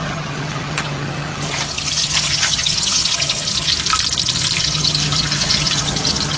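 Skewered seafood sausage pieces going into a wok of hot oil and frying, with a dense sizzle and crackle that starts about one and a half seconds in. A low steady hum runs underneath.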